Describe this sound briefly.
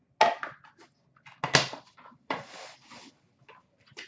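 Crackling and rustling of plastic wrapping and cardboard as a sealed trading-card box is opened and its contents handled, in a string of short sharp crackles and taps with brief pauses between them.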